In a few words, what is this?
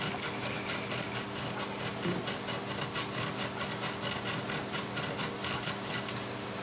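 needle file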